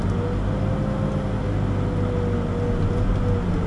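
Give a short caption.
Backhoe's diesel engine running steadily while digging.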